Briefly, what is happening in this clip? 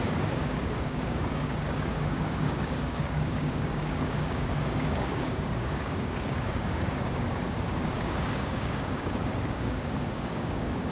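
Motor yacht engines droning low and steady over the rush of their wakes and wind on the microphone.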